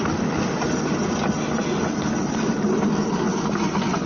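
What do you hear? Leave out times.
Ride-on miniature railway locomotive running along the track: its electric traction motor and chain drive hum steadily while the wheels click over rail joints.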